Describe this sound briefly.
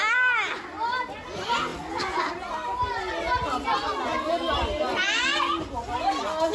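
A crowd of schoolchildren talking and calling out in high, excited voices.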